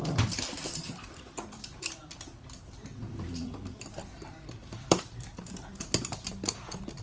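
Toy poodles' claws clicking irregularly on a hard floor as they run about playing, with one louder tap about four and a half seconds in.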